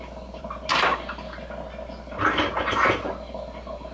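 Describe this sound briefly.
Sucking by mouth on a water softener's plastic brine-draw tube.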